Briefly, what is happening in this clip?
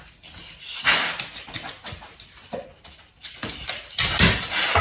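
A dog searching kitchen cupboards for a hidden scent, sniffing and nosing at the doors and floor, with knocks and clatters against the cupboards.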